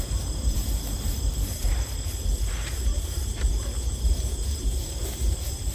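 Crickets chirring in a steady night chorus, several high tones sounding together, over a low rumble.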